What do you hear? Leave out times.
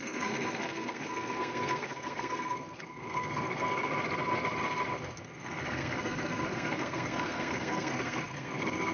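Sieg SX2P mini mill's end mill facing a small casting.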